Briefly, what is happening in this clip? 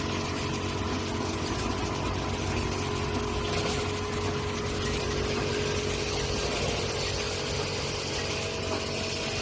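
Factory machinery running with a steady hum, a few held whining tones and a constant hiss.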